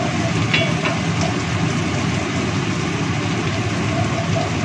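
Steady rushing of a gas stove burner under a wok of fish simmering in sauce, with a couple of faint clicks about a second in.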